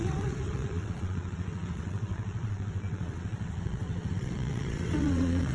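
A motor vehicle engine running at low revs close by: a steady low rumble, in street traffic.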